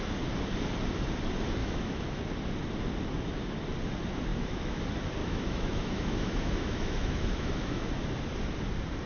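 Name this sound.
wind noise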